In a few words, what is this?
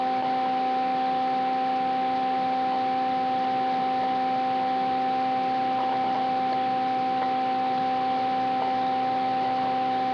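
electrical hum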